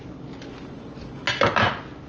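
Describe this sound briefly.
Food prep on a bamboo cutting board: a kitchen knife cutting through firm tofu and knocking sharply on the wood.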